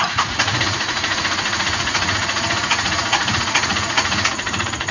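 Yanmar marine diesel engine just started and idling with a steady, knocking diesel clatter, heard through the open engine hatch.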